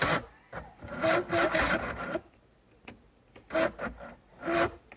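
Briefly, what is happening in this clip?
Electric starter of a Johnson V4 two-stroke outboard cranking the engine in a series of short bursts.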